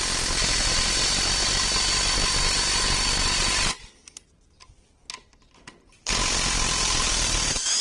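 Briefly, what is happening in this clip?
Parkside PDSSA 20-Li A1 cordless brushed impact driver sinking a 6 × 200 mm screw into a wooden beam.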